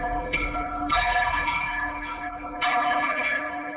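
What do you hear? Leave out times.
Church bells ringing.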